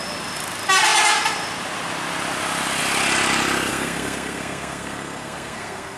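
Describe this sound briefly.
Tour buses sounding their multi-tone basuri telolet horns.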